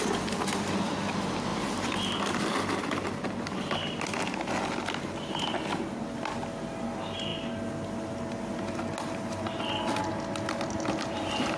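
Crinkling and crackling of a plastic snack packet as a baby macaque grabs at it, with scattered sharp clicks. A short high chirp repeats every second or two.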